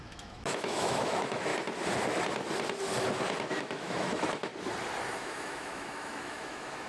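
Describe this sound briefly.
Steam train noise.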